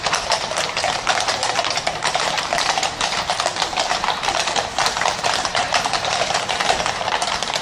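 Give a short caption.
Hooves of several horses clip-clopping steadily, many steps overlapping, as a horse-drawn coach and its escort arrive.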